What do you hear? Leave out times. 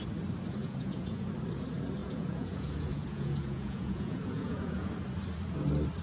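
Steady low rumble of vehicle traffic, with three short bird chirps spaced through it.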